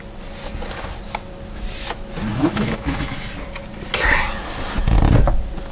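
Plastic case of a Huion Kamvas 22 Plus pen display being handled and turned over on a desk: faint clicks and rustles, then a low thump near the end as it is set down.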